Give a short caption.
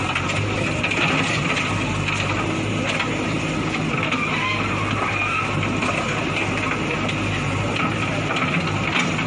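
JCB backhoe loader's diesel engine running steadily under load as its arm crushes an SUV, with scattered short crunches and knocks of metal.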